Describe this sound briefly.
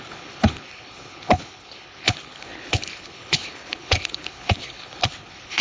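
A wooden log baton striking the spine of a knife, driving the blade down into persimmon wood to split off chunks (batoning).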